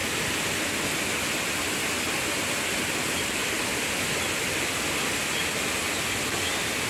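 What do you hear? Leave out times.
Small waterfall cascading over rocks into a garden pond: a steady, unbroken rush of water.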